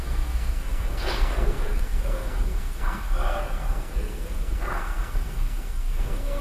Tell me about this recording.
a second hand factory hall with used furnitures and kitchen elements in all size - metal pieces are sorted by a worker, soundmap d - social ambiences and topographic field recordings